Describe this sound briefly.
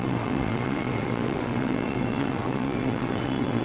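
JR Freight EH200 electric locomotive standing at rest, giving off a steady low hum with faint higher whining tones over it.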